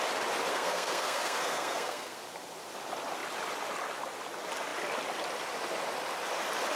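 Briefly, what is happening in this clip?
Heavy surf breaking on rocks and concrete tetrapods, rising and falling in surges of crashing water.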